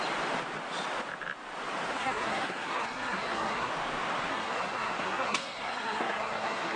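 Steady rushing noise of the Sacandaga River's flowing water, even and unbroken, with a single sharp click about five and a half seconds in.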